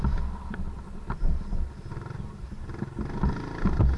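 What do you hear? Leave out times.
Motocross dirt bike engine running under load, its pitch rising and falling as the throttle changes, with repeated knocks and rattles from riding over rough, rutted dirt.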